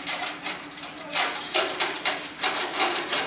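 Brush bristles swept in quick repeated strokes over the metal rear panel and ports of a desktop computer case during dusting.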